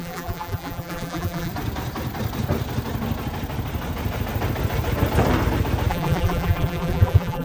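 Diesel engine of a công nông (Vietnamese homemade farm dump truck) running with a fast, steady chugging, growing louder about two and a half seconds in as the truck pulls away over the dirt track.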